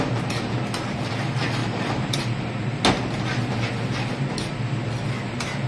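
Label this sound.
spoon and pan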